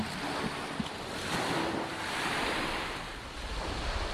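Small waves breaking and washing up on a sandy shore, swelling about one and a half seconds in and easing off before building again, with wind buffeting the microphone.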